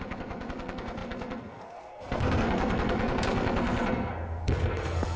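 Machine-gun fire in rapid, evenly spaced shots, a louder burst starting a little under halfway in, then a heavy boom near the end followed by a low rumble, as in a trench-warfare battle ambience.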